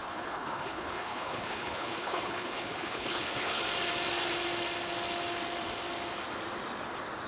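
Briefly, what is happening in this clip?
Steady drone of a Magnus-effect model aircraft's motor in flight.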